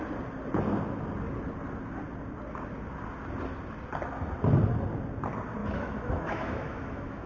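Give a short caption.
Ice hockey play: skate blades scraping and carving on the ice, with sticks and puck clacking and repeated sharp knocks.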